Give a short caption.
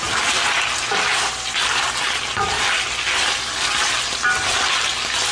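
Food sizzling in oil in a hot frying pan while being stirred, with a utensil clicking against the pan now and then.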